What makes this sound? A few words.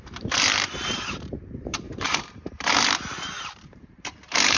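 impact wrench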